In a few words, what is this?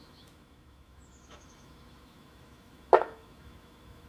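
pouring water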